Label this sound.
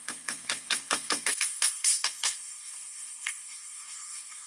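knocking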